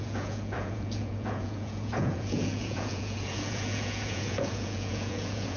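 Steady low kitchen hum and hiss, with a few light knocks of a kitchen knife and leaves being handled on a cutting board. The sharpest knocks come about two and a quarter and four seconds in.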